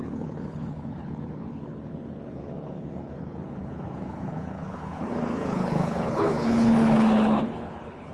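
Heavy truck diesel engine pulling hard up a steep grade, running steadily, then swelling loud as a truck passes close from about five to seven and a half seconds in, and dropping away.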